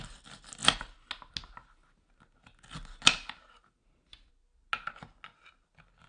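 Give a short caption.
A toy knife cutting velcro-joined wooden play fruit: rasping rips as the velcro halves tear apart, and sharp wooden clacks of the pieces and knife against a wooden cutting board, in several bursts with pauses between.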